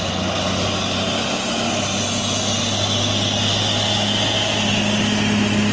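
Loaded diesel truck's engine labouring uphill, a steady deep drone with tyre and road noise that grows a little stronger in the second half as the truck passes close by. The truck is struggling to pull its load up the climb.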